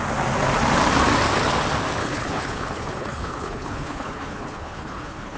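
A vehicle's tyres hissing on a wet road as it passes: a rushing whoosh swells about half a second in, then eases into a steady wet hiss.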